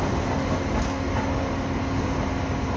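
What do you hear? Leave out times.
Passenger train running at speed, heard from inside the carriage: a steady rumble of wheels on rails under a constant droning hum.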